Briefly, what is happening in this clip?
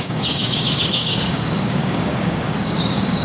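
Birds chirping.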